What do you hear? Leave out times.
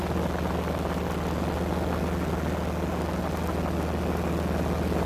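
Light propeller aircraft's engine and propeller running steadily with a low drone, heard from inside the cabin.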